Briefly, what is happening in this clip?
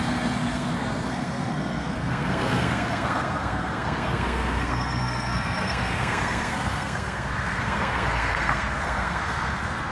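Road traffic on a busy multi-lane street: a steady noise of cars passing.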